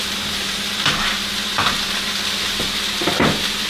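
Chicken and vegetables sizzling steadily in a skillet during a stir fry, with a few sharp clicks of a utensil on the pan, the loudest about three and a half seconds in.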